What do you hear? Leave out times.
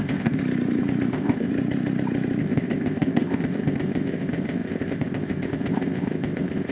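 Vintage Stihl 08S two-stroke chainsaw, with a 17-inch bar and new chain, running at full throttle while cutting through a solid hardwood log.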